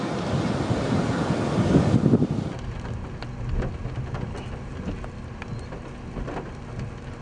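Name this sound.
siren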